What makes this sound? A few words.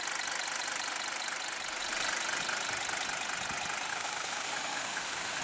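diesel engine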